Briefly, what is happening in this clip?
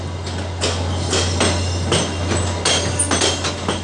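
Passenger train arriving, led by an F40PH-2 diesel locomotive.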